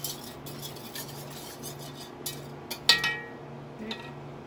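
Metal wire whisk stirring a thick gravy-and-flour mixture in an enamelled pot, its wires scraping and clicking against the pot. About three seconds in comes one loud ringing clank as the whisk is knocked against the pot's rim.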